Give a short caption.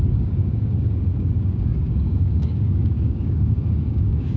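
Cabin noise of a Boeing 737 MAX 8 rolling along the runway: its CFM LEAP-1B engines and wheels make a steady, loud, deep rumble.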